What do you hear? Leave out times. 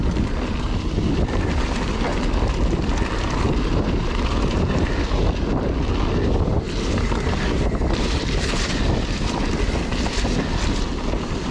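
Steady rush of wind on the microphone over mountain bike tyres rolling on a wet, sandy gravel track, with occasional knocks as the bike goes over bumps.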